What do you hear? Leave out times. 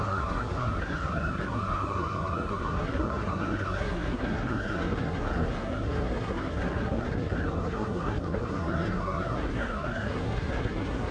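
Motorcycle under way, its engine running steadily with a whine that rises and falls with engine speed, over a constant rush of wind and road noise.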